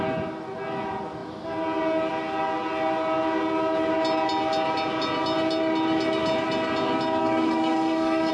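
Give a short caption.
Union Pacific diesel freight locomotives sounding their multi-chime air horn for a grade crossing.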